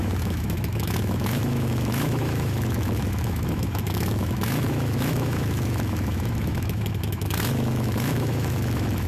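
Harley-Davidson Sportster's air-cooled V-twin running steadily just after being started, heard loud and close at the muffler. It runs, showing that the newly replaced fuel pump is feeding it.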